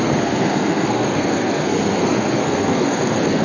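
Steady rushing of a small river's flowing water, even and unbroken.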